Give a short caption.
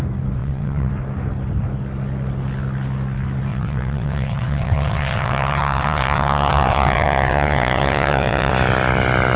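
Single-engine pusher-propeller ultralight motor glider taking off, its engine at steady full power through the take-off roll.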